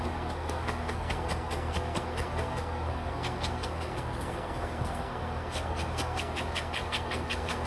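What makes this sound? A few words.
ink blending tool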